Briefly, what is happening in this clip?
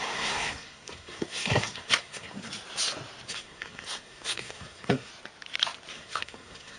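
Small dogs scrambling and scuffling in a tight gap between furniture: scratching, rustling and scattered knocks of paws and bodies against the panels, with no barking.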